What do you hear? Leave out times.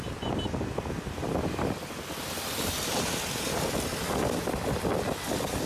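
Heavy wind buffeting on the microphone of a vehicle moving through road traffic, mixed with the steady noise of engines and tyres.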